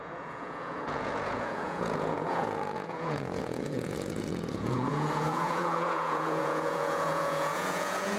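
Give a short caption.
Race-prepared Mitsubishi Lancer Evolution engine revving hard, its pitch repeatedly climbing and dropping as the car slides through corners, with tyre squeal over it during the slides.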